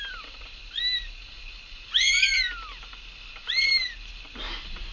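Young kittens meowing: four short, high-pitched mews, each rising then falling in pitch, the loudest about two seconds in. A short rustle near the end.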